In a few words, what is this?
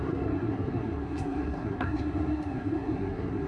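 kitchen hum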